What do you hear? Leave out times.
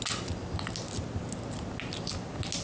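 Silicone spatula creaming softened butter in a glass bowl.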